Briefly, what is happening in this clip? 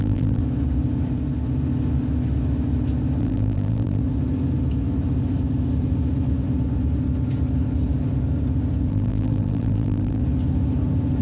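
Passenger train running at speed, heard from inside the carriage: a steady low rumble with a constant hum.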